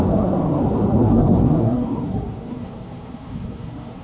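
Thunder rolling from a lightning strike of the approaching storm: a low rumble that starts suddenly, swells to its loudest about one and a half seconds in, then dies away over the next couple of seconds.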